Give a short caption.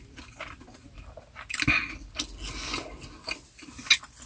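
A person chewing a mouthful of burger with the mouth closed: faint, irregular small clicks and smacks.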